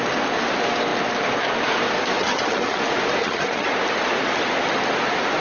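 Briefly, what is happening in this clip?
Beef ribs and a burger patty sizzling over an open-flame grill: a steady hiss of cooking fat with a few sharp pops.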